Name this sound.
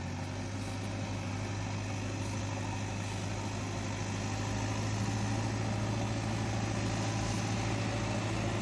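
toy loader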